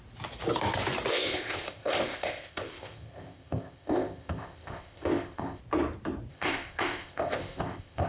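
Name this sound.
squeegee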